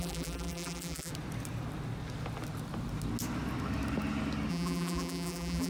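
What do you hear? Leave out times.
A small fire crackling faintly while a marshmallow toasts over it, with scattered sharp pops and clicks.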